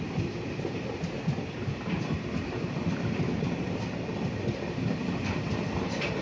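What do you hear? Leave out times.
Moving train heard from a coach window: steady rumble of wheels on track, with irregular clatter as the wheels pass over rail joints.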